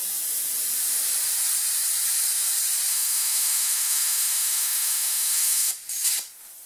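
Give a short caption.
Eastwood Versa Cut 60 plasma cutter cutting through 3/4-inch steel bar: a steady, loud hiss of the plasma arc and air jet.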